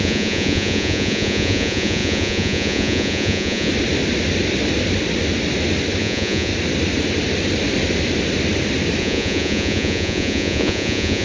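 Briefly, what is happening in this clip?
Steady rush of water pouring over a dam spillway, with a steady low hum underneath.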